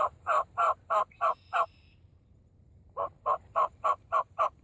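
Turkey yelps: a run of about seven evenly spaced notes, a pause, then a second run of six.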